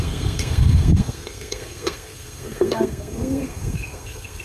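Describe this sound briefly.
A metal spoon clinking lightly against a plate a few times.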